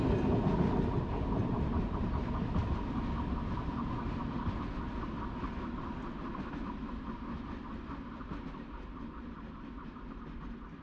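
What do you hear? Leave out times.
A diesel locomotive and freight wagons passing close by, with wheels clacking over the rails.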